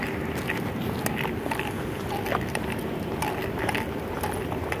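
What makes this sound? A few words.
footsteps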